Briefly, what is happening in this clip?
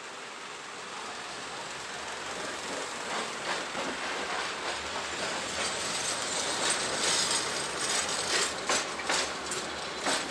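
Tatra T3 tram passing close by, its motors humming low as it draws near.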